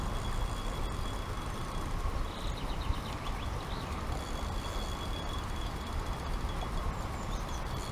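Riverside ambience: uneven low wind rumble on the microphone over a steady hiss, with a bird chirping briefly about two to three seconds in.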